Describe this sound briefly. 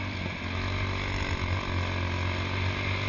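Stock four-stroke kart engine under race load, heard from on board.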